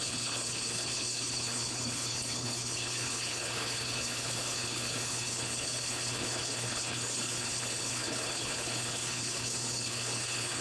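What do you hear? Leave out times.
Metal lathe running while a turning tool cuts a steel part.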